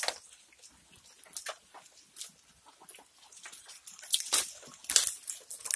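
Maltese goats feeding at hanging plastic troughs: scattered crunching, rustling and knocks, with louder knocks and rustles about four and a half seconds in.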